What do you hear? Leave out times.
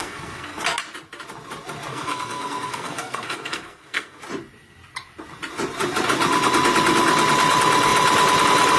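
Computerised embroidery machine stitching an applique tack-down line.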